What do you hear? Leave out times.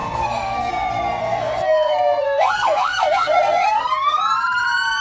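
Several police vehicle sirens sounding at once, overlapping slow wails and fast yelping warbles that sweep up and down in pitch.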